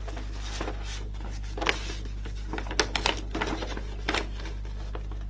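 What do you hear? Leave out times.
A folded paper poster insert from a CD being handled and unfolded.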